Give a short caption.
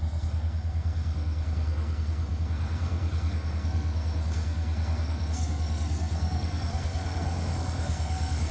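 Diesel locomotive hauling an automobile carrier train, approaching and passing close.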